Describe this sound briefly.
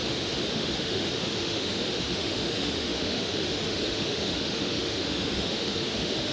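Water pouring over a low concrete weir, a steady rushing noise that does not change.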